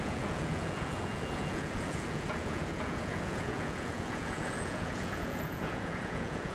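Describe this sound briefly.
Steady din of city street traffic at a constant level, with vehicles passing, picked up by a VHS-C camcorder's built-in microphone.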